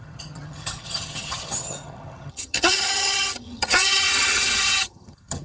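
Handheld cordless power tool run in two bursts of about a second each, a steady whine that dips in pitch between them, driving out the bolts of the radiator support cover.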